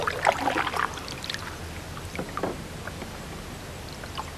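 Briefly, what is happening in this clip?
Wooden canoe paddle pulling through calm lake water.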